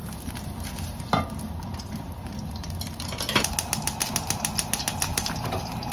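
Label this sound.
stirring and boiling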